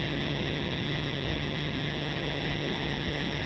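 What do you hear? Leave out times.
Steady rush of wind and road noise on an action camera's microphone while it travels along a road, with the running vehicle underneath.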